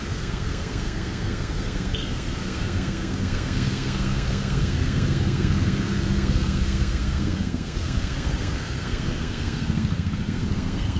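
Street traffic: engines of passing cars and motorcycles, rising to its loudest around the middle, over a steady hiss.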